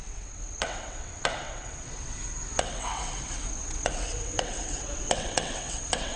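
Chalk writing on a blackboard: a series of sharp, irregularly spaced taps as strokes begin, with scratchy scraping between them. A steady low electrical hum runs underneath.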